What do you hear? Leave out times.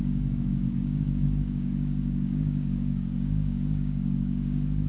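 BMW S1000RR inline-four with an M4 exhaust running at a steady cruise, heard as an even, muffled low drone that holds its pitch without revving up or down.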